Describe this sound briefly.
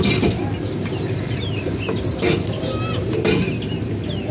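Domestic chickens clucking and chicks peeping in a wire cage.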